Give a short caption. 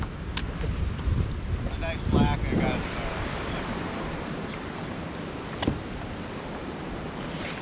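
Wind buffeting the microphone on open water, with sea water lapping around a kayak and a few sharp clicks.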